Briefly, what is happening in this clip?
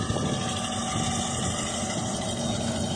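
Combine harvester running while picking up windrowed crop.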